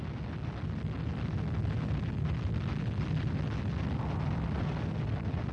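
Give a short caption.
Saturn V rocket's five first-stage F-1 engines at liftoff.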